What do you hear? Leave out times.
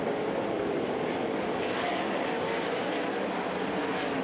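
A field of winged sprint cars racing, their V8 engines at high revs in a continuous loud drone, the engine notes wavering up and down as the cars pass and go through the turns.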